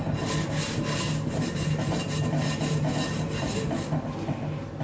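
A hand kneading and mixing flour into soft yeast dough in a glass bowl, with repeated rubbing and scraping strokes against the bowl. The last of the flour is being worked in gradually.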